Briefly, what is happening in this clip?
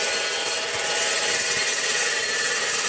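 Metal-cutting cold saw cutting through a piece of angle iron.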